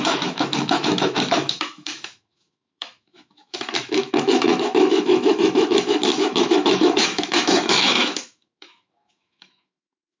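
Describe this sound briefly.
Knife sawing through a thin plastic water bottle to cut a hole in it: rapid rasping strokes in two long runs.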